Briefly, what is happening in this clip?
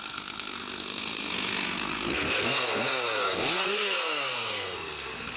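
Two-stroke chainsaw cutting through a large tree trunk at full throttle, its pitch sagging as it bogs in the cut.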